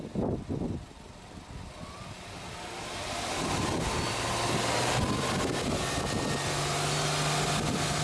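Subaru Forester XT's turbocharged flat-four engine being revved up from about two and a half seconds in and held at a steady raised speed, stepping up a little more about two-thirds of the way through.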